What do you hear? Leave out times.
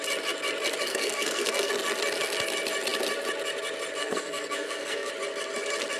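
Small electric garden shredder (wood chipper) running steadily with a motor whine while it chops kale stalks fed into its hopper.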